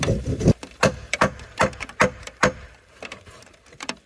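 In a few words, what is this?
drill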